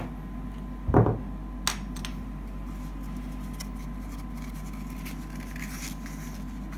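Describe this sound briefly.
Small items and packaging being handled on a wooden table: a few light clicks and rustles.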